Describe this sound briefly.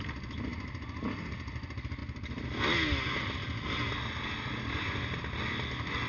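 Quad bike (ATV) engines idling close by.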